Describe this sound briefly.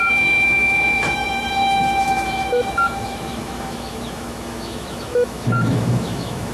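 Bedside patient monitor beeping.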